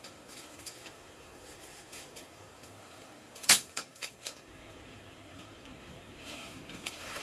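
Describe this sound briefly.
Split bamboo strips and a bamboo pole clicking and clacking as they are handled and woven into a mat.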